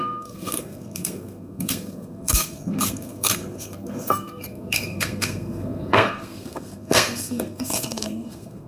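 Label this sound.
kitchen utensil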